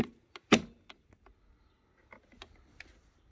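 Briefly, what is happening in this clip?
Scattered plastic clicks and knocks from handling the battery compartment of a Parkside 20V cordless lawnmower.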